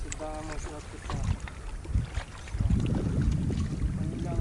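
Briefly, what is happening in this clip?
Wind buffeting the microphone.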